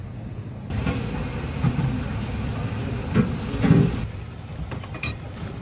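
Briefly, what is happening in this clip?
Kitchen sounds in quick cuts.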